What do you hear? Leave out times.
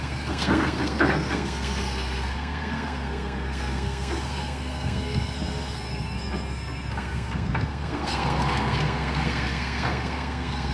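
Caterpillar 375L hydraulic excavator working a rock pile: the diesel engine runs steadily under load.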